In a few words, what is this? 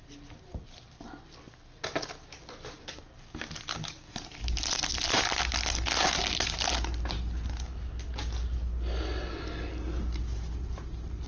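cellophane wrapper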